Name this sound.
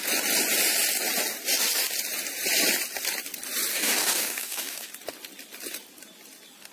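footsteps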